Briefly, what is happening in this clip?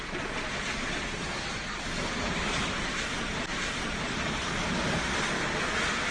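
Building collapse: a steady rush of falling masonry and rubble as a house comes down.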